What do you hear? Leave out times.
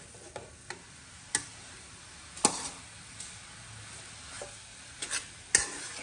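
Stir-frying noodles and vegetables in a metal wok: a steady sizzle, with a metal spatula scraping the pan and striking it in several sharp clacks.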